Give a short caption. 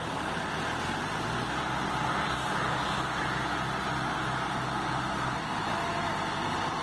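Diesel tractor engines running steadily under load as one tractor tows another hauling a loaded sugarcane trolley, with road noise from passing traffic.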